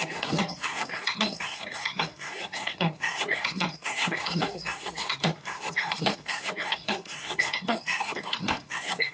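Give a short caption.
Steady, rapid metallic clicking and clatter from a hand-operated rope-cutting test rig, its weighted carriage drawing a CPM 15V laminated knife blade through rope stroke after stroke.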